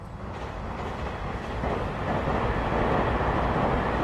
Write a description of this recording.
Under the bridge, Birds, Cock, the sound of Train traveling through, The weather is very hot, Zoom H2n MS+XY